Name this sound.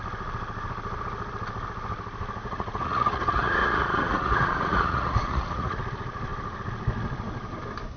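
motorcycle engine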